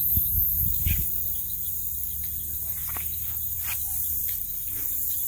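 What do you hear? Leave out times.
Outdoor ambience: a high, even hiss of insects over a steady low rumble.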